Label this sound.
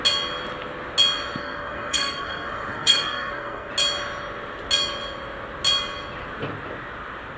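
crossing bell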